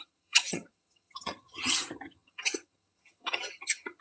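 Close-miked mouth eating chicken sisig: irregular wet chewing smacks and squishes.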